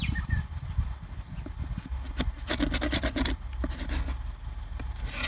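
A tool scraping wooden beehive parts clean, with rasping strokes in a quick run about two and a half seconds in and again near the end.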